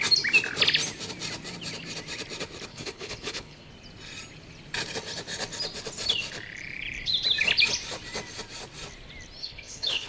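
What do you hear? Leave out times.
Small hand tools, a screwdriver tip and a small trowel, scraping and cutting grooves into sand in short bursts. Birds chirp in the background.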